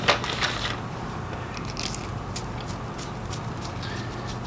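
Yellow plastic twist-on wire nut being screwed by hand onto a pair of motor lead wires: faint, irregular crackling clicks as it twists and grips. A brief louder sound comes right at the start, over a low steady hum.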